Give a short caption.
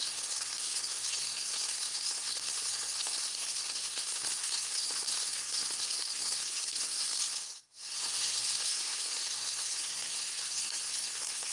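Browned reindeer meat sizzling steadily in a hot pot.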